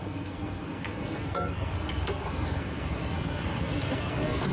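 Street ambience of steady passing traffic, with a few light metallic clinks from a serving spoon and steel dishes, the last and loudest near the end.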